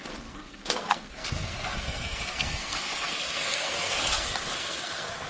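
Footsteps on gravel and brush beside a shallow trickling creek, with a few sharp clicks about a second in. Wind rumbles on the microphone for a couple of seconds in the middle.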